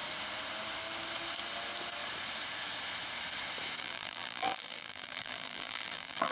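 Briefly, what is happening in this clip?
Steady high sizzle of crinkle-cut fries deep-frying in oil in a cast iron skillet.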